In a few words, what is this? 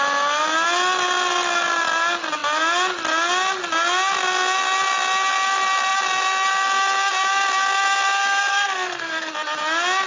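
rotary engine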